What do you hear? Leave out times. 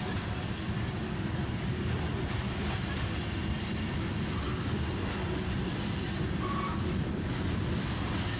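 Loaded covered hopper cars of a grain train rolling past close by: a steady rumble of steel wheels on rail.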